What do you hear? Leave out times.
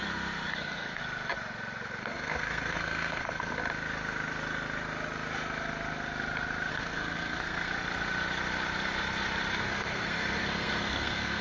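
Go-kart engine running under load.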